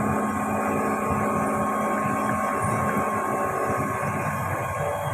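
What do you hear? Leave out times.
Hitachi Zaxis 110 excavator's diesel engine running steadily as the machine works.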